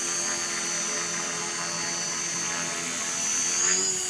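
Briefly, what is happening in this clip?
Align T-Rex 450 Pro electric RC helicopter in flight.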